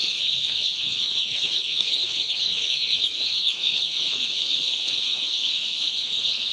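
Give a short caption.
A large flock of day-old chicks peeping together: a dense, continuous chorus of high-pitched chirps with no pauses.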